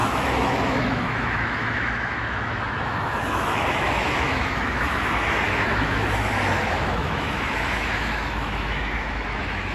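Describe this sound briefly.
Road traffic: cars passing on a nearby street in a steady rumble.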